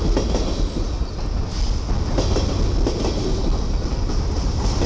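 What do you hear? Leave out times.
Freight train of loaded trash containers on flatcars rolling past: a steady rumble of steel wheels on rail with rhythmic clickety-clack as the wheels cross rail joints.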